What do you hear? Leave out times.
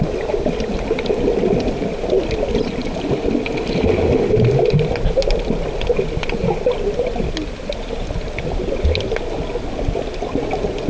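Muffled underwater water sound heard below the surface over a coral reef: a steady, murky wash with scattered faint clicks.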